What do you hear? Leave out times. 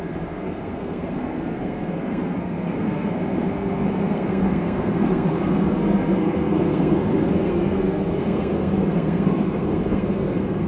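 Passenger coaches of the Connecting Europe Express rolling past on the rails.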